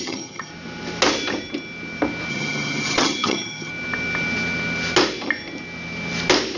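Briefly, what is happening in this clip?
Heavy hammer blows on a wooden block braced against a 2005 Ski-Doo Summit Adrenaline snowmobile's bent metal chassis, straightening crash damage.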